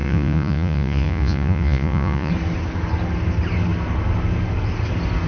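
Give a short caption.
Outdoor ambience: a steady low hum with a few faint, brief bird chirps.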